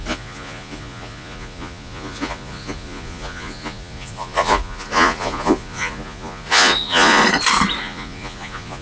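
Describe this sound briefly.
Crunchy chewing of a toasted hot sandwich, in short bursts.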